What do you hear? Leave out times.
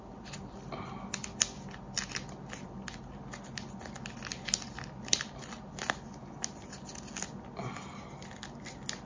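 Plastic seasoning sachet crinkling and crackling faintly in the fingers as it is squeezed out, a scatter of small sharp crackles.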